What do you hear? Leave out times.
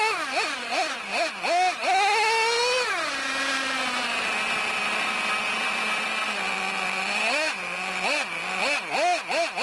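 Traxxas T-Maxx RC monster truck's 2.5R two-stroke nitro engine, heard close from a camera mounted on the truck, revving up and down again and again as it drives over grass.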